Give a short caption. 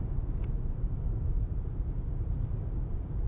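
Steady road noise inside a moving car at highway speed: an even low rumble of tyres, engine and wind.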